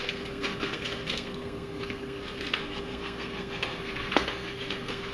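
Aquarium sponge filter bubbling: a patter of small irregular pops and clicks over a steady hum, with one louder click about four seconds in.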